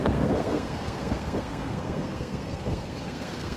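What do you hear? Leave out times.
Wind buffeting the microphone while riding on a moving scooter, with road and engine noise underneath.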